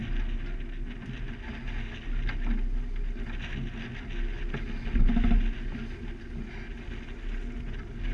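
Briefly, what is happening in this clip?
Small sailboat moving briskly under sail: water rushing and splashing along the hull over a steady low rumble, with a few dull thumps.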